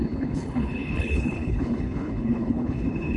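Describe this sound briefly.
An ICE high-speed train rolling slowly over the station tracks, with a steady rumble of wheels on rail. Thin high wheel squeals come and go throughout.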